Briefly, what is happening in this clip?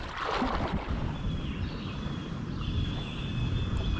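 Kayak paddle strokes.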